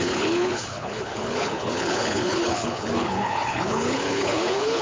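Lifted mud truck's engine revving hard under load as it climbs out of a mud pit, its pitch rising and falling again and again.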